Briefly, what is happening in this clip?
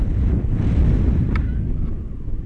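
Wind buffeting an action camera's microphone in paraglider flight.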